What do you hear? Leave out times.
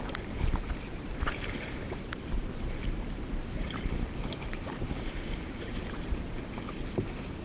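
Kayak paddle strokes splashing and water lapping against the kayak.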